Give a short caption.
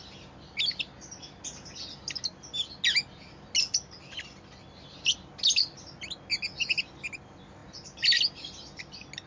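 Rosy-faced lovebirds chirping: a busy run of short, sharp, high chirps in quick irregular clusters.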